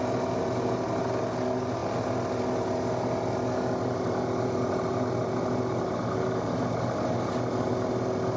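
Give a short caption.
Abrasive sectioning saw with a resin-bonded aluminum oxide cut-off wheel grinding through a 1045 steel specimen under coolant spray. It is a loud, steady running sound with several held tones.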